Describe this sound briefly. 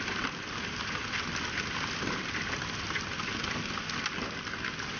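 Fishing boat's engine running steadily, with splashing water and short sharp spatters throughout as tuna are hauled out of the sea on poles.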